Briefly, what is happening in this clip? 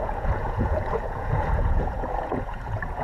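Muffled underwater noise heard through a GoPro's waterproof housing.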